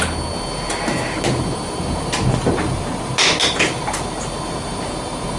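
Hands striking and brushing together in sign language: a few soft slaps and claps, the loudest a quick run of three about three seconds in, over a faint steady hum.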